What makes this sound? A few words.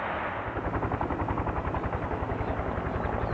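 aircraft engine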